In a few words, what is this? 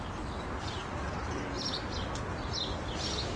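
bird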